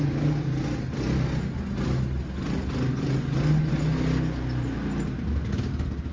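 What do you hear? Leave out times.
ATV engine running at low revs, its pitch rising and falling with the throttle as the quad drives through a tunnel.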